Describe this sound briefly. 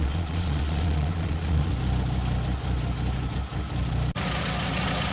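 Volkswagen 1.6 SR four-cylinder engine idling steadily, heard up close in the engine bay, with a leak that the owner is listening for and cannot yet locate.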